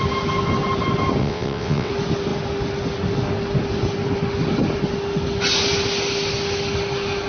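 Sydney Trains Tangara electric train standing at a platform, giving a steady electrical hum. A higher steady tone stops about a second in, and a sudden hiss of released compressed air comes just under five and a half seconds in and fades away.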